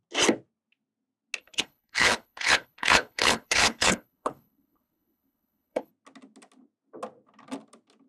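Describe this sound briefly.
Small magnetic balls clicking and snapping together as rows and blocks of them are set onto a magnet-ball model.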